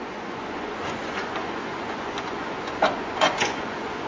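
Test-lead plugs and clips being handled and pushed onto a trainer board's sockets: three short sharp clicks close together about three seconds in, over a steady background hiss.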